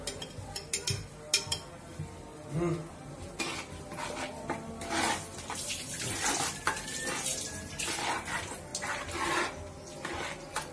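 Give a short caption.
Spoon stirring and scraping in a large metal pot of chicken in thick sauce.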